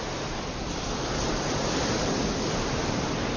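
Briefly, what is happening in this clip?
Ocean surf washing up a sandy beach: a steady rush of breaking waves and foam running over the sand.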